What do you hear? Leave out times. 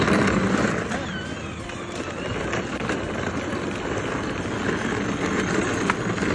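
Kalee kids' electric ride-on ATV driving over asphalt: its hard plastic wheels give a steady rolling rumble under the whir of its small electric drive motor.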